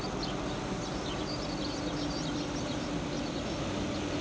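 Engines of heavy armored military vehicles running steadily as a convoy drives slowly past at close range, with a constant low hum. Faint high chirps sound over the first three seconds.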